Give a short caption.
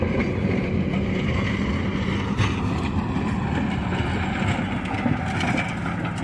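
Kubota MU5501 tractor's four-cylinder diesel engine running steadily under load while pulling a 7 ft rotavator through the soil.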